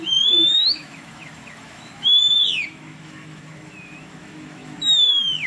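Oriental magpie-robin singing: three loud, clear whistled phrases about two and a half seconds apart. The first rises in pitch and the last two slide down, with soft faint notes between them.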